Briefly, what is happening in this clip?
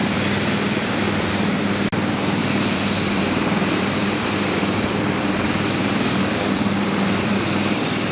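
Bell AH-1Z Viper and UH-1Y Venom helicopters running on deck with rotors turning. Their turbine engines whine and the rotors sound over them, steady and unchanging throughout.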